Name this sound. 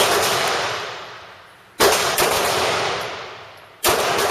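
pistol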